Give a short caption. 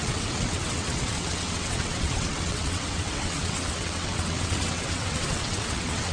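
Steady heavy rain hissing.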